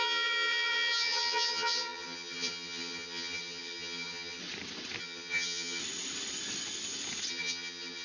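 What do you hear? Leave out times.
Passenger train's horn sounding one steady note in blasts.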